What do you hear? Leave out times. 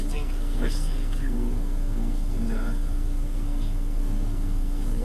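Car engine idling, heard from inside the cabin.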